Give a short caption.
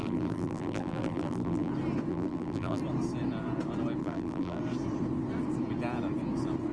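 Steady cabin drone of a jet airliner descending on approach, engine and airflow noise heard from inside the passenger cabin as an even low hum, with faint passenger voices underneath.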